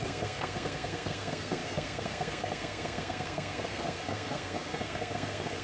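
Steady hum with a faint frying sizzle from spinach and prawns cooking in a frying pan on a gas burner, and one light click about half a second in.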